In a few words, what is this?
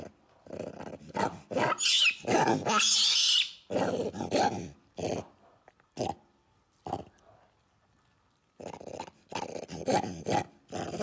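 monkey chewing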